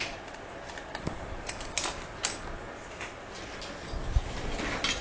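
Scattered light clicks and taps as the board-holding fixture with the iPhone X logic board is handled on the bench mat, with a low rumble coming in near the end.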